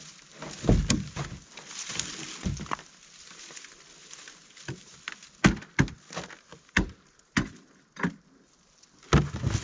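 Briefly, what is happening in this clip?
A plastic sled scraping and knocking over thin lake ice as a man poles himself out in it, with irregular sharp knocks and cracks as the pole jabs the ice.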